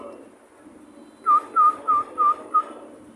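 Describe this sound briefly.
Whistling: three runs of five short, evenly spaced notes each, at the same pitch, with a short pause between the runs.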